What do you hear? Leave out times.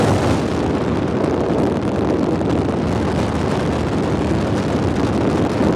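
Aircraft engine running steadily with a rush of wind, heard from on board.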